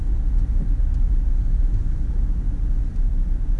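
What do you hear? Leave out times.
Car driving along city streets: a steady low rumble of road and engine noise.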